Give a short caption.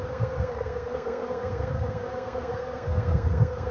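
Many honey bees buzzing as they fly around a waterer, a steady drone. Short low rumbles of wind on the microphone come and go.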